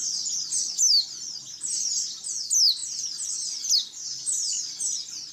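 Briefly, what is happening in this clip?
White-eyes (pleci) calling: a female's calls mixed with a recording of a flock chattering.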